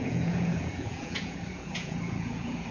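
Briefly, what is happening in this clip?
Route bus running along the road, heard inside the passenger cabin: a steady low engine and road hum, with a few short sharp clicks from the cabin.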